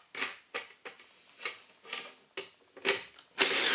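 A run of short sharp plastic knocks and clicks, about three a second, as a plastic bucket is handled. About three and a half seconds in, a cordless drill starts up loud and bores into the bucket's plastic wall.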